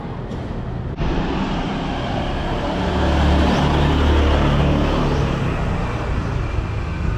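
A motor vehicle passes close by on a narrow street. Its engine and tyre noise grows to a peak about four seconds in, then fades.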